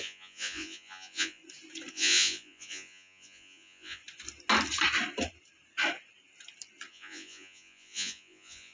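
Hands squishing and rubbing thick tandoori marinade into a whole raw chicken on a steel plate: irregular wet squelches and slaps, loudest about four and a half seconds in.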